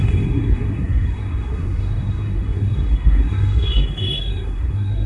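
Low, steady background rumble, with a brief faint high tone about three and a half seconds in.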